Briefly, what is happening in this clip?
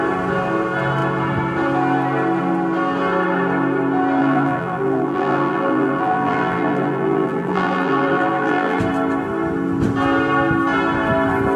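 Full peal of four church bells swinging together, cast by Perner of Passau in 1972 and tuned to C-sharp, E, F-sharp and A (cis1, e1, fis1, a1). Their strikes overlap continuously in a loud, ringing wash of tones.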